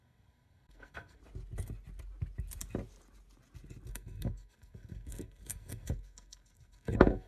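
Hairless guinea pig biting and chewing a raw carrot: irregular crisp crunches starting about a second in, the loudest one near the end.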